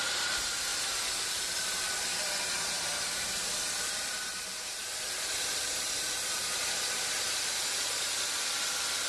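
Band sawmill blade cutting through a knotty teak log: a steady high hiss with a faint whine in it, easing slightly about halfway.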